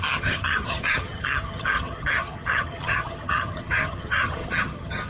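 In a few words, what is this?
dog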